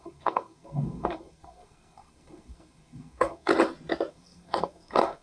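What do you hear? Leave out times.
Irregular clicks, taps and scrapes of stripped wires and a screwdriver being worked at the screw terminals of a plastic DIN-rail automatic transfer switch.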